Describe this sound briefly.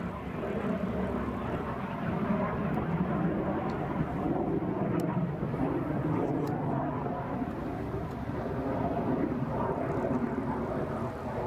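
North American F-86 Sabre jet flying a display, its jet engine heard as a loud, continuous noise.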